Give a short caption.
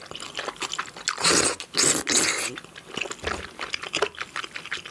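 Close-up eating sounds of spicy glass noodles: wet chewing, lip smacks and slurps, a dense run of clicks and squelches.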